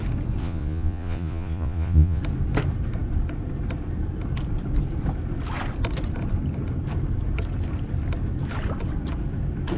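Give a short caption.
Fishing boat at sea: a steady low rumble with wind buffeting the microphone, and scattered short knocks and splashes.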